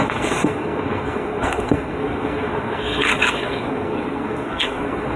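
A few soft clicks, three in all, and a brief rustle about halfway through, over a quiet room hiss: small handling noises.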